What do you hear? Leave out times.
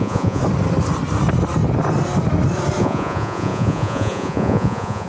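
Sotion aftermarket hub-style motor on a Surron electric dirt bike whining under hard acceleration, run at 600 phase amps, its pitch rising and falling with speed over wind and tyre noise.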